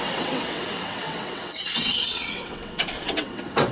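Fukui Railway type 770 tram's air brakes letting out a loud hiss for about a second, about two seconds in, as the tram comes to a stop, followed by a few sharp clicks and knocks.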